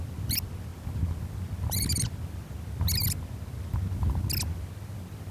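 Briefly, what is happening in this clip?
Skis and poles on hard, cold snow.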